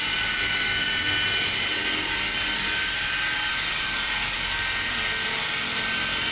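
Electric motors and spinning rotors of an E-Sky Honey Bee fixed-pitch RC helicopter in flight: a steady high whine over a buzzing hiss, its pitch shifting slightly as the motor speed changes to hold the hover.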